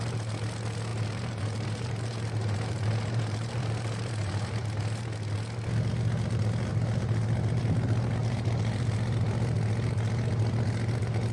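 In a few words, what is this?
car engine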